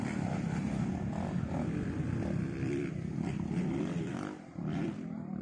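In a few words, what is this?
motorcycle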